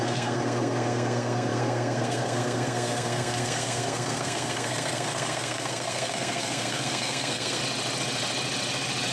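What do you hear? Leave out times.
Homemade wood lathe running with a steady hum while a turning tool cuts into a spinning bowl of green wood.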